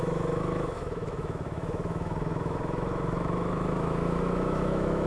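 Motorcycle engine running steadily at low road speed, its exhaust pulses even and unbroken.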